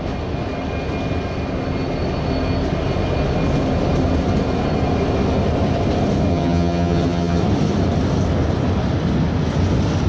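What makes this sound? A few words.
freight train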